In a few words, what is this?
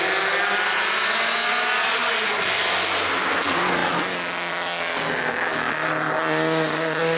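race car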